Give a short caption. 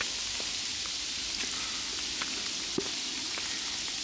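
Sleet of little shards of ice falling: a steady hiss with scattered sharp ticks of ice striking surfaces.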